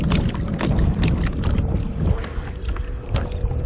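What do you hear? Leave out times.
Wind buffeting the microphone and small waves slapping against a moving kayak's hull on choppy water.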